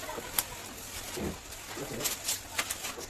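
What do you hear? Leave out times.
Paper and cardboard wrapping rustling and crackling as it is pulled off a painted cabinet panel, with scattered sharp crackles.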